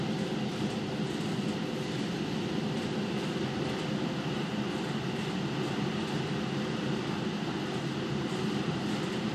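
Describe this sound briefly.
Kolkata Metro train running steadily along an elevated viaduct, heard from inside the carriage: an even, unbroken running noise of wheels and running gear on the track, loud and low-pitched, with no breaks or changes.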